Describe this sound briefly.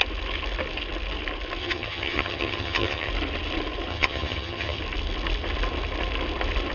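Mountain bike riding over a gravel track: a steady noise of tyres on loose stones, with a low wind rumble on the microphone and a few sharp rattles.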